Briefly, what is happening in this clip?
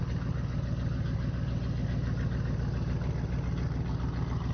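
Ford 351 Cleveland Cobra Jet V8 in a 1969 Mustang Fastback idling steadily.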